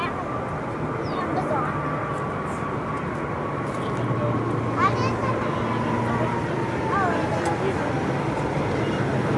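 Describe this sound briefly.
Jet engines of a Boeing 767-300 freighter rumbling steadily during its landing rollout.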